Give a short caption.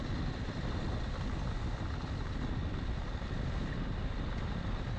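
Dual-sport motorcycle riding along: its engine running under a dense rush of wind noise, steady throughout.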